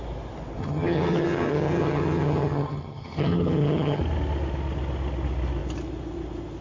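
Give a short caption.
Mercedes-AMG S63 Coupe's 5.5-litre twin-turbo V8 revved in short blips while standing still. It is heard first through the stock exhaust.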